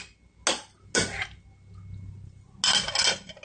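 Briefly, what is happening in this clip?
Metal spoon clinking against a ceramic baking dish while spreading sauce over a meatloaf: about ten sharp taps, mostly in pairs.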